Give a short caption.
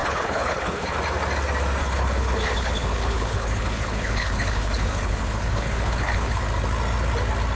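Diesel engines of heavy earthmoving machinery, a small bulldozer and dump trucks, running steadily with a strong low rumble and only slight changes in level.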